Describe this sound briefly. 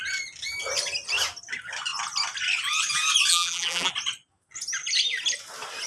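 A mixed aviary of small cage birds chirping and twittering over one another without pause.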